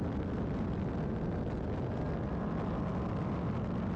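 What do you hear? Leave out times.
Van Diemen RF01 single-seater racing car engine running hard at racing speed. The revs climb and fall with the throttle and gear changes.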